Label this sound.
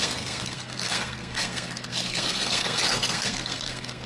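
plastic bag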